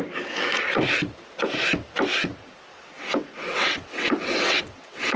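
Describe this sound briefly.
Chef's knife cutting a potato on a bamboo cutting board.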